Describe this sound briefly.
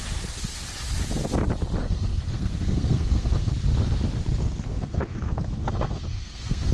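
Wind buffeting a moving camera's microphone, with a steady hiss of skis sliding over packed snow.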